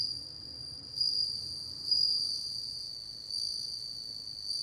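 Japanese bell crickets (suzumushi) singing: a clear, high ringing trill that swells about once a second and stops abruptly near the end.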